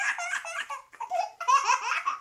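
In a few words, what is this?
baby laughter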